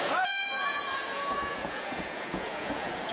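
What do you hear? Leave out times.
Crowd voices filling a large hall.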